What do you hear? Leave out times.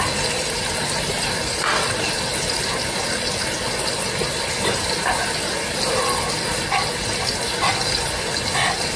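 Bacon sizzling steadily as it fries in oil in a pan.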